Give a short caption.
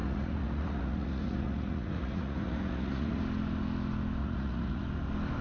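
Motorcycle engine running steadily, under a constant rush of wind and road noise.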